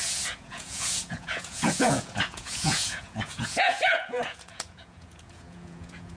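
Shiba Inu yapping at a push broom whose bristles scrape across concrete in several strokes, then two loud, sharp barks about three and a half seconds in.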